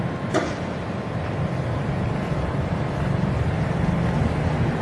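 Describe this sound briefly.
Steady low rumble of a motor vehicle's engine running.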